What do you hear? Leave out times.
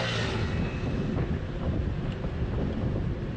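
Steady rumble of road traffic and wind on a bicycle-mounted microphone while riding.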